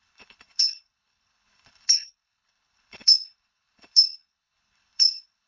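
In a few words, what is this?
parrot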